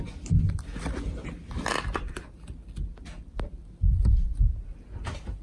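Fluffy slime being squished and stretched by hand in a bowl: scattered small crackles and clicks, with a few dull thumps, the loudest about three and a half seconds in.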